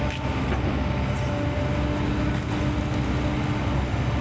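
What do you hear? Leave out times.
A 20-tonne class hydraulic excavator working at close range: the diesel engine runs steadily under load with a hydraulic whine that comes and goes, while the bucket chops and crunches through felled oil palm trunks, with a few sharp knocks of the bucket on wood.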